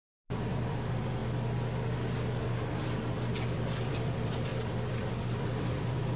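Steady low room hum with a few faint rustles, and one short sharp click near the end.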